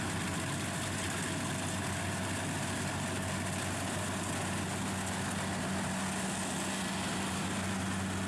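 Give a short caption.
Kubota rice combine harvester's diesel engine running steadily as the machine cuts and threshes rice: a constant low drone that holds an even pace throughout.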